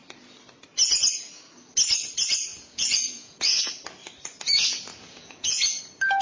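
Fischer's lovebird giving loud, shrill squawking calls in short separate bursts, about one or two a second. Near the end comes a brief clear tone that drops to a lower pitch.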